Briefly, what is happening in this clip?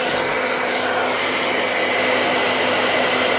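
Hand-held hair dryer blowing steadily: a rush of air over a steady motor hum.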